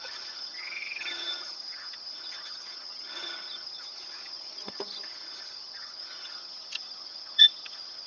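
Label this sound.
pinpointer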